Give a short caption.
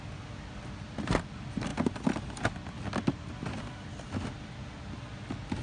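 Plastic blister-packed toy cars being handled and flipped through on a display rack, the card-backed plastic packs clacking against each other in irregular clicks and knocks, over a steady low hum.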